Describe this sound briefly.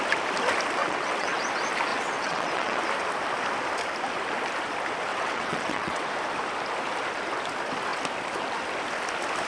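Steady rushing of a flowing river.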